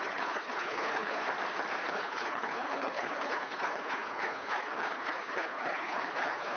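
Audience applauding steadily, with many hands clapping.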